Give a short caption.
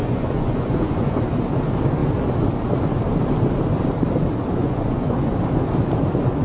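Wind buffeting the microphone: a steady, loud low rumbling noise with no breaks or separate events.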